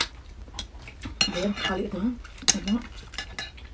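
Dishes clinking while someone eats by hand from a metal pot and a plate: a handful of sharp, scattered clicks and clinks, with chewing between them.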